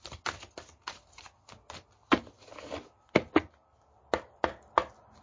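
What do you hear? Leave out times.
Deck of oracle cards being shuffled by hand: an irregular stream of sharp clicks and slaps as the cards knock together.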